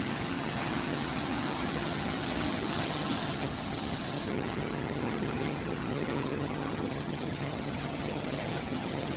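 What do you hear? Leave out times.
Muddy floodwater from a flash flood rushing and surging over the ground in a fast torrent, a steady, loud rush of water.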